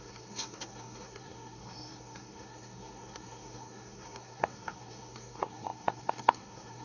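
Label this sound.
macaw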